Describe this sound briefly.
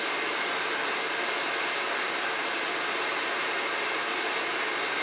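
Rusk Speed Freak hair dryer with its concentrator nozzle blowing steadily during a blowout, its rushing air getting quieter and louder in turns a few times as it moves along the hair.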